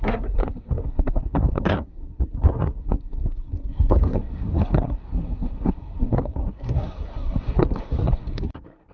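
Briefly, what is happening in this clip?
Wind buffeting the microphone in irregular gusts, over the running of trials motorcycle engines.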